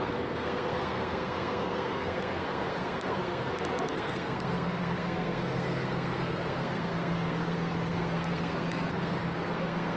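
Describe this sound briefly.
Electric train running steadily: a continuous rush of running noise.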